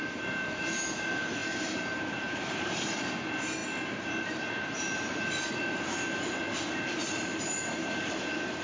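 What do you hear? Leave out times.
CP double-stack intermodal freight train rolling past at a level crossing: a steady rumble of well cars with irregular clanks of wheels over the rails, and a thin steady high-pitched tone throughout.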